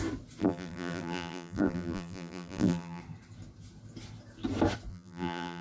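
Small whole potatoes being set one by one into a metal roasting pan, each landing as a short knock, five times at uneven intervals.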